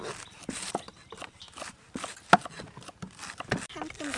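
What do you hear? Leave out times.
Steel cleaver chopping vegetables on a wooden chopping block: sharp knocks of the blade hitting the wood.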